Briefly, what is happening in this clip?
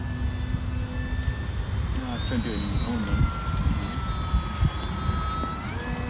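E-flite PT-17 radio-controlled biplane flying overhead.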